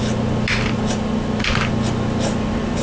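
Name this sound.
desk clicks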